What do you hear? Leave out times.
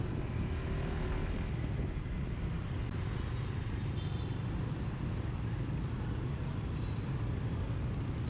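Suzuki GSX-R150's single-cylinder engine running as the bike rides through dense city traffic, under a steady low rumble of road noise.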